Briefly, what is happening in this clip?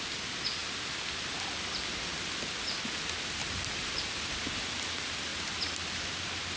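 Steady rain falling on woodland leaves, with occasional sharp ticks of heavier drops.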